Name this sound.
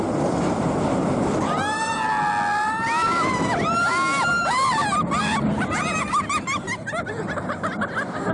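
roller coaster riders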